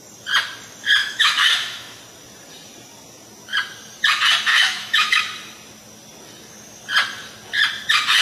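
Amazon parrot calling: three bouts of short calls in quick succession, each bout a few seconds apart.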